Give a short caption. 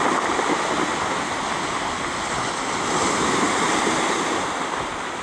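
Sea surf washing in over a pebble beach, a steady rush of water that swells and eases in slow surges.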